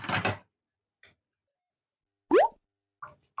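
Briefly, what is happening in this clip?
Plastic and wooden toy fruit being cut and pulled apart with a wooden toy knife on a wooden cutting board: irregular clicks and knocks.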